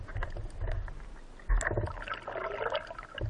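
Muffled underwater sound picked up through a camera housing: low rumbling and thumps of water moved by a diver's motion, a sharp click about one and a half seconds in, then about a second of hissing.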